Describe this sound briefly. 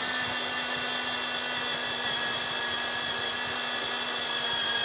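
Milwaukee M18 cordless portable band saw cutting through a metal bar clamped in a vise, a steady motor and blade whine.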